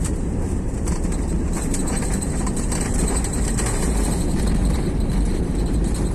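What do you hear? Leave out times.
Airliner cabin noise during the landing rollout, heard from inside the cabin: a loud, steady low rumble of the wheels on the runway and the jet engines, with light rattles.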